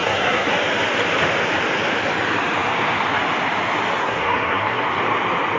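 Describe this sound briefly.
Steady rushing of running creek water, an even hiss-like wash that holds level throughout.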